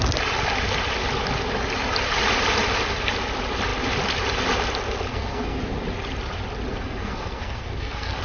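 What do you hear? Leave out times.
Small waves washing onto a rocky shore.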